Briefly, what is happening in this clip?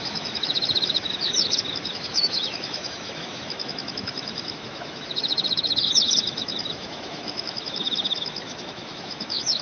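Countryside ambience.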